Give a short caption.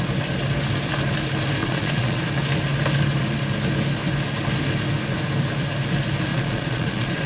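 Flour-coated chicken pieces deep-frying in hot oil in a wok, a steady sizzle with a low hum underneath.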